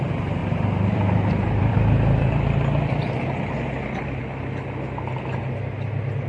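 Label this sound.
vehicle engine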